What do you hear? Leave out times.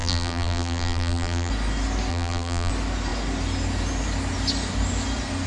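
Diesel train engine running with a steady low rumble and hum, the train approaching slowly along the station platform. A few faint short high chirps sound now and then.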